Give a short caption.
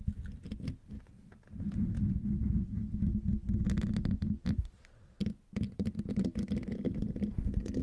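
Long fingernails scratching directly on the metal mesh grille of a condenser microphone, close-miked, so the scratching comes through deep and crackly.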